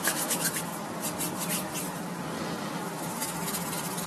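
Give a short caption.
Hands rolling and pressing play dough on a tiled surface: quiet spells of fine crackly rubbing and light tapping that come and go in short bursts.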